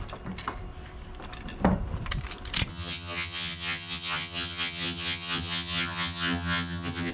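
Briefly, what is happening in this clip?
Ratchet strap buckle being worked to tension a cargo strap.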